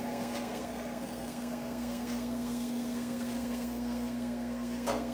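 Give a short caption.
Steady electrical hum of store machinery: one constant low tone with a deeper hum beneath it, unchanging throughout, broken by a few sharp clicks and knocks.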